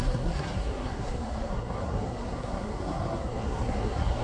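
Steady low rumble of a pickup truck on the move, heard from inside the cab: engine, tyre and wind noise as it drives along a paved road.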